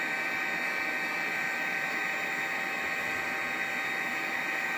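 Electric heat gun running steadily: an even hiss of blown air with a faint steady whine.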